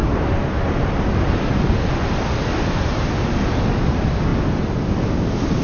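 Steady rushing of ocean surf and wind.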